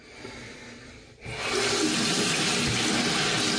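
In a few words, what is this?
water tap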